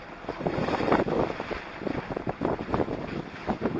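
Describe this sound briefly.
Sea water rushing and splashing against a small sailing trimaran's hull and float as it crosses choppy waves, in irregular surges, with wind buffeting the microphone.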